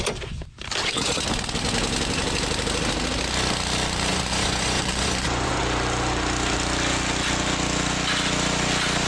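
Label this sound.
snowblower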